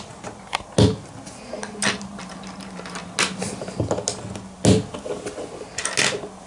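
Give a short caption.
Plastic K'nex pieces clicking as they are pressed and snapped onto a K'nex flower build by hand. The clicks are sharp and come singly at irregular intervals, about eight of them, with soft handling rustle in between.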